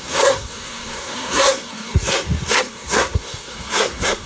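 Mini quad racing drone with EMAX RS2205 2300 kV motors spinning 5-inch props, its motor-and-prop whine sweeping up and back down in about seven quick throttle punches. A few low thumps come about two seconds in.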